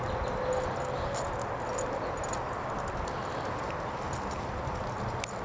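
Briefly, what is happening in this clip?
Cairn terrier's paws pattering and rustling through dry leaves and twigs as she sniffs around, over a steady background hiss.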